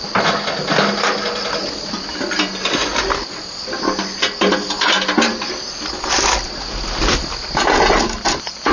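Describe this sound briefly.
Clattering clicks and knocks of charcoal briquettes and the metal box grill being handled.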